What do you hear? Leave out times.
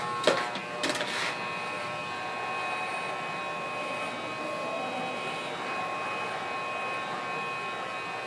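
Electric hair clippers running with a steady buzz.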